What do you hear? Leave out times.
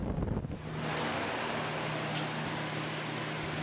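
Belt-driven exhaust fan running steadily behind a wall louvre: a rush of moving air with a low, steady hum.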